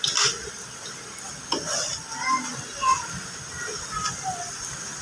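Small clicks and taps of wires and a metal switch assembly being handled inside an opened juicer-blender, with one sharp click about half a second in and a few fainter short squeaks later.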